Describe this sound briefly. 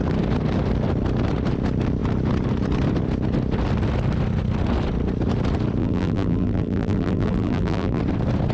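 Yamaha XT660X's single-cylinder four-stroke engine heard at close range through its exhaust, running at a steady speed, with wind buffeting the microphone.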